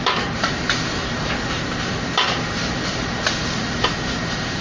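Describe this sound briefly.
Metal spatula clacking and scraping on a steel teppan griddle as sliced beef is spread out: a dozen or so sharp irregular knocks.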